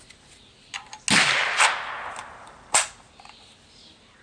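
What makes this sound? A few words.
gunshot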